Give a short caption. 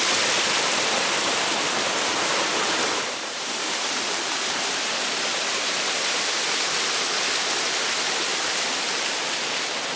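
Waterfall splashing down onto rock: a steady rush of falling water.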